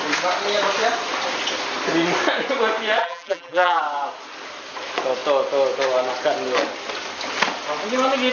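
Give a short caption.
Men talking over a steady rush of running water from aquarium tanks.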